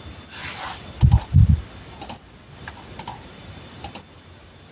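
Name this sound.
computer mouse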